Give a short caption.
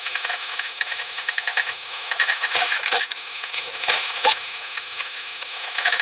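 Iron parallel bar being rubbed back and forth over an old surface plate with lapping abrasive: a steady gritty scraping hiss.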